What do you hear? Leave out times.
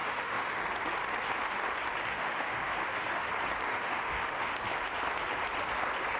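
Audience applauding: dense, even clapping from many hands that holds at a steady level.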